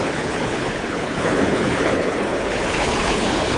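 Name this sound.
ocean waves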